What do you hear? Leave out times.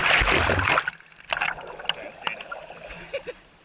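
A few knocks.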